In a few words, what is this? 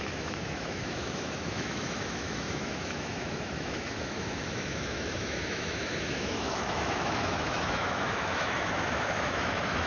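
creek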